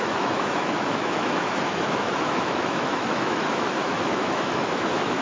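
Whitewater rushing over rock ledges in a river rapid, a steady, even roar of water with no breaks.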